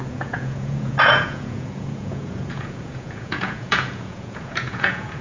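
Plates and cabbage leaves being handled while rolling food: a short rustle about a second in, then several light clicks and clinks of crockery, over a steady low hum.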